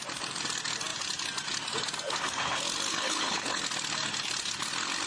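Messerschmitt Bf 109 G-10's piston engine running on the ground at low power, a fast, even throbbing.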